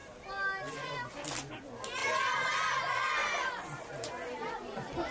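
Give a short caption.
Children's voices shouting and calling out in the open air.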